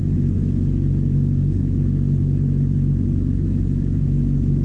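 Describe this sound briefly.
Refrigeration vacuum pump running with a steady low hum while it evacuates a refrigerator's sealed system.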